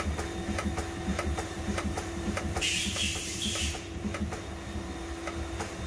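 CNC mill broaching a square hole in brass with a spindle-locked broach tool: a rhythmic knock about three times a second as the tool pecks down and retracts, taking a few thousandths per stroke, over a low machine rumble and a steady hum. A short hiss breaks in a little over two and a half seconds in.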